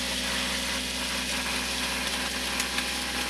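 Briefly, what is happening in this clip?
Kubota tractor engine idling steadily, with a few brief cracks as the tyre presses down on plastic RC cars.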